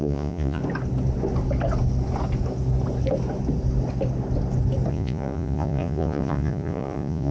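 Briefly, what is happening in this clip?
A small motor hums steadily aboard a small fishing boat, with scattered short knocks and clicks of gear and water against the hull.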